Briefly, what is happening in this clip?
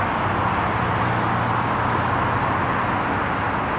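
Boeing 777-200 jet engines running.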